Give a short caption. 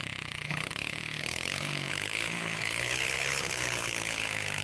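Competition garden tractor's engine running hard at high revs while dragging a weight-transfer pulling sled.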